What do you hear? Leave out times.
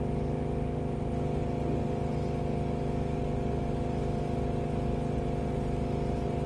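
Aquarium pump running with a steady electric hum.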